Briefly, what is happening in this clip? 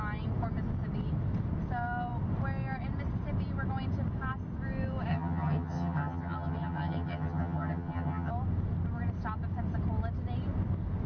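A woman talking over the steady low rumble of a moving car, heard from inside the cabin.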